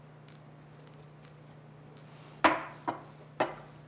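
Three sharp knocks on a tabletop, about half a second apart, starting a little past halfway; the first is the loudest.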